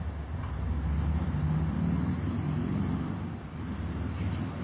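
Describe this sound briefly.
Low, uneven rumble of nearby motor-vehicle traffic, with faint light clicks now and then.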